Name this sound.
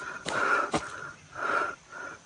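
breathing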